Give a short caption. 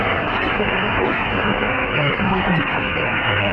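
Shortwave receiver audio on 6160 kHz in synchronous AM: steady hiss and static, cut off sharply above about 3 kHz by the receiver's filter, with a weak station's voice faintly buried in the noise.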